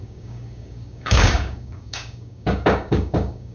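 A loud thump against a glass-paned door about a second in, then a quick run of knocks on the door, about five a second, starting near the end.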